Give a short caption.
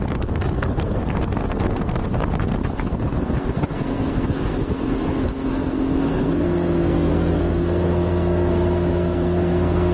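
Nitro Z19 bass boat's outboard motor running at speed under heavy wind noise on the microphone.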